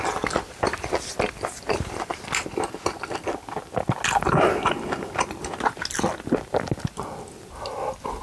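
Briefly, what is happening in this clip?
Close-miked mukbang eating: steady wet chewing, lip smacks and mouth clicks of someone eating grilled pork intestines (gopchang) and tteokbokki.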